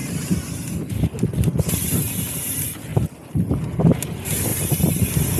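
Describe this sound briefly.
Mountain bike rolling fast down a packed-dirt singletrack: the tyres rumble on the dirt, with many short knocks and rattles as the bike goes over bumps.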